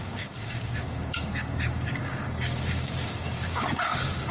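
A flock of backyard chickens clucking in short, quick calls as they scramble for bread thrown on the ground, with one louder bird call about four seconds in.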